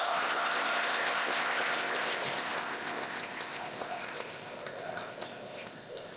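Audience applauding, the clapping fading away over a few seconds, with some crowd murmur.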